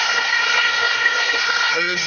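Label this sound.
horn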